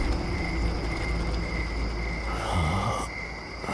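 Crickets chirping steadily in a night-time ambience over a low rumble, with a brief swell of noise about three quarters of the way through.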